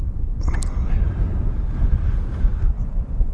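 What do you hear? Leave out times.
Wind buffeting the camera's microphone: a low, fluctuating rumble.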